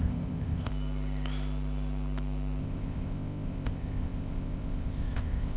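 Steady electrical mains hum, with about five faint, light clicks of small metal parts being handled in an open motorcycle engine crankcase.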